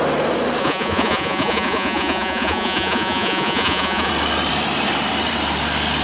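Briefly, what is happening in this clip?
A Bangladesh Railway Intercity passenger train's coaches rolling over broad-gauge track, wheel and rail noise with scattered clicks from rail joints, slowly fading as the train pulls away.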